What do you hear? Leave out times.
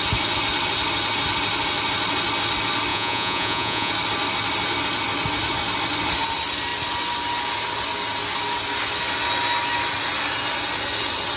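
Homemade bandsaw sawmill running and sawing through a teak log, a steady mechanical noise of blade and motor.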